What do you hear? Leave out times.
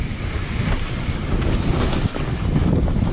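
Skis rushing and hissing over snow on a fast downhill ski-touring descent, with wind buffeting the microphone.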